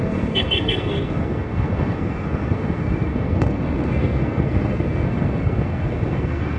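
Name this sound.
motorcycle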